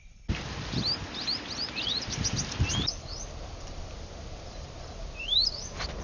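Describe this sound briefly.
Outdoor field ambience: small birds chirping in quick repeated trills over a steady low rumble.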